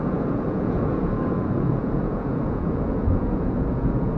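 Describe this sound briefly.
Tram running along the rails, heard from inside the cab: a steady rumble of wheels and running gear with a faint steady whine.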